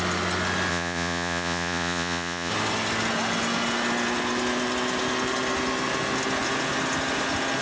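Small motorbike engine running steadily under way, its pitch creeping slightly higher from about three seconds in, with wind rushing over the microphone.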